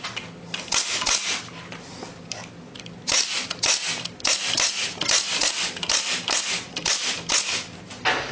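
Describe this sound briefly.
Pneumatic staple gun firing into a rubber pad on a wooden brake block.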